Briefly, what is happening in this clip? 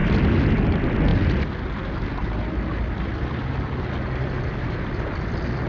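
Wooden huts burning in a large fire: a dense, steady rushing noise.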